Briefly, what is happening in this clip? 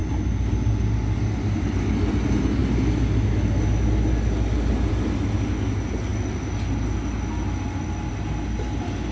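Pakistan Railways HGMU-30 diesel-electric locomotive passing close by.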